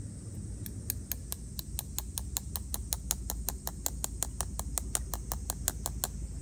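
A fast, even run of sharp clicks, about five a second, starting about half a second in and stopping shortly before the end, over a steady low rumble.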